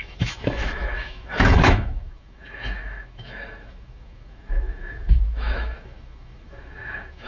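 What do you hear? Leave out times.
Handling noises of small wooden parts and a plastic glue bottle on a workbench: scattered light knocks and rustles.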